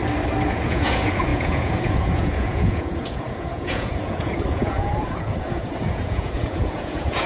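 Railway turntable rotating with a steam locomotive on its bridge: a steady low rumble with a faint hum, broken by three short sharp clanks spaced a few seconds apart.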